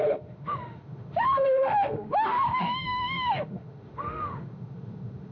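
A woman screaming and crying out in anguish: a string of high-pitched cries, the longest lasting about a second near the middle, then a last short cry a little after four seconds in.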